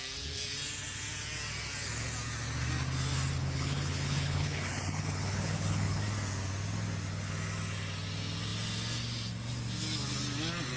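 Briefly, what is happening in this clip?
Quad ATV fitted with snow tracks and front skis, its engine revving up and down as it rides through snow.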